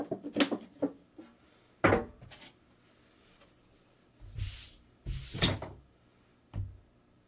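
A sealed cardboard box of hockey cards being cut open with a knife and handled on a tabletop: scattered knocks and thumps with a brief scrape, the loudest thump about five and a half seconds in.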